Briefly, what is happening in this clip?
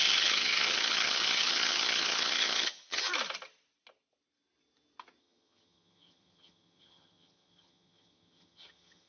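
Impact wrench hammering on the wheel nuts of a bus's rear wheel, loosening them.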